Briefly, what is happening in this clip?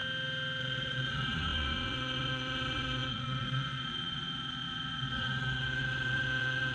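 Small CNC mill running a 1/4-inch end mill through an aluminum block, with a steady, high, whining spindle tone. The pitch pattern shifts a few times as the toolpath changes.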